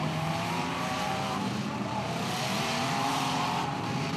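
Several demolition derby pickup trucks' engines revving hard together, their pitches rising and falling as the trucks shove against each other.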